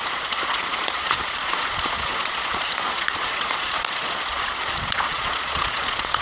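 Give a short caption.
Steady rain, with many sharp ticks of raindrops striking close to the microphone.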